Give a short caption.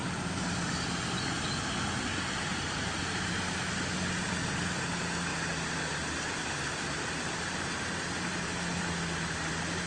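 Steady low motor hum under a constant hiss.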